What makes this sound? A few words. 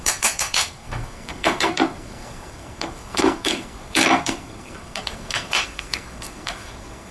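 stick blender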